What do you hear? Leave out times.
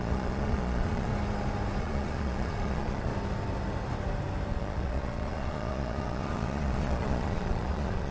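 Suzuki GSR 750's inline-four engine pulling the bike along at a mostly steady engine speed.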